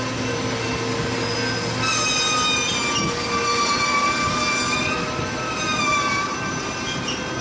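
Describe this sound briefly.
Loaded rail train of flatcars carrying long welded rail rolling slowly past.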